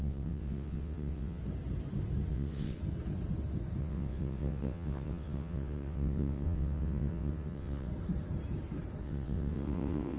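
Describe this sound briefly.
Passenger train just setting off from a station, its wheels rumbling steadily on the rails.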